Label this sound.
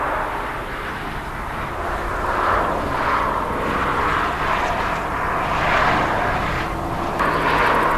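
vehicle engine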